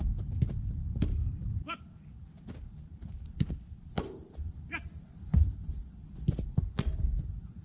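Wind buffeting the microphone, with several sharp thuds of a soccer ball being struck and hitting the keeper and the goal, and a few brief high calls. The sound cuts off suddenly near the end.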